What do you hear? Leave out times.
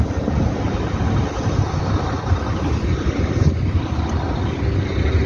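Higer KLQ6129Q2 city bus standing with its engine idling: a steady low hum.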